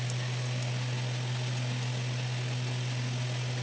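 A steady low hum over a faint hiss, with no other distinct sound: background noise of the room or the recording.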